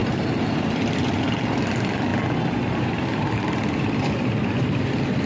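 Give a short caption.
Street traffic: small motorcycle and motorized tricycle engines running steadily.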